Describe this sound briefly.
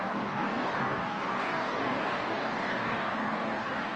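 Steady rushing noise of road traffic passing over the bridge.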